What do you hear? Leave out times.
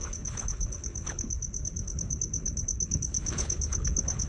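An insect calling.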